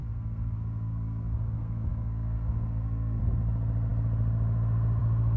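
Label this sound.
tractor engine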